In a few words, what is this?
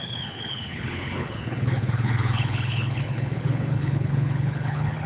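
vehicle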